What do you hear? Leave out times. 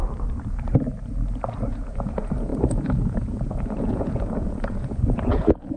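Water sloshing and gurgling around a camera held at and under the surface of a shallow stream: a muffled, dull rush with frequent knocks and clicks as the camera moves through the water. It briefly drops away a few times as the camera comes up out of the water.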